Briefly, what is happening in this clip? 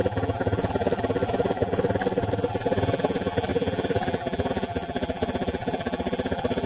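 Dirt bike engine idling steadily, close to the microphone.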